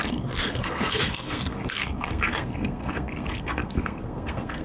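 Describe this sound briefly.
Close-miked biting and chewing of a kielbasa sausage and tteokbokki, with many irregular wet mouth clicks throughout.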